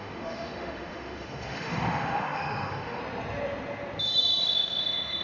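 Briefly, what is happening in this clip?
Basketball game sounds.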